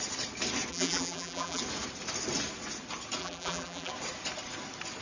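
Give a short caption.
Ox-drawn bullock carts going by on a paved road: the oxen's hooves clop and the spoked cart wheels roll and rattle.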